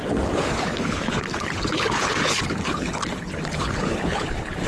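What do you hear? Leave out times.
Wind on the microphone and small waves washing against the rocky foot of a seawall, with scattered short clicks and knocks.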